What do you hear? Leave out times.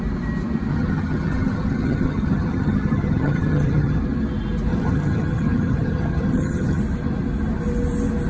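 Docklands Light Railway train heard from inside the carriage while running: a steady low rumble of the train on the track.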